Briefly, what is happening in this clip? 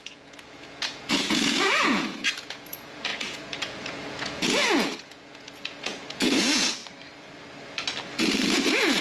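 Pneumatic air wrench spinning 10 mm bolts out of a transmission case in about a dozen short bursts, its pitch rising and falling as each burst spins up and winds down.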